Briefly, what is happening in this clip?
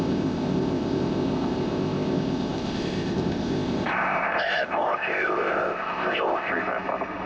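Steady engine drone heard from inside a parked vehicle on an airport ramp.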